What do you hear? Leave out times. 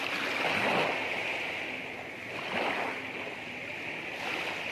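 Small sea waves lapping and washing on the shore over a steady hiss.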